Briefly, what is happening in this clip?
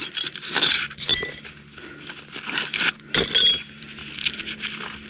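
Metal spanners clinking against each other as they are pulled from a tool roll, amid rustling of the roll and a plastic wrapper.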